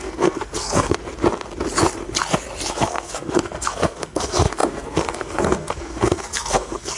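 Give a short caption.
Close-up chewing of powdery shaved ice.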